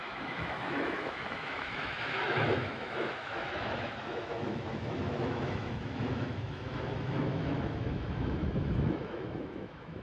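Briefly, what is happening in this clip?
Jet engines of a Boeing 737-800 at climb power as it passes overhead after a go-around.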